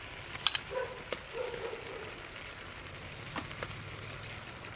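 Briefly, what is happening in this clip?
Beef curry sizzling in an aluminium pot while a metal ladle stirs it.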